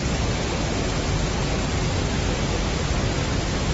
Soundscapes > Indoors
ANVSN0005 ROOMTONE#1
Noche. Interior: Cocina de un departamento en la ciudad. Tranquilo. Grabado con un Moto g32 Producido en Tucumán, Argentina, en 2025 Night. Interior: City appartment kitchen. Quiet. Recorded on Moto g32 Produced in Tucumán, Argentina, in 2025
kitchen, roomtones, night, roomtone, department, quiet, interior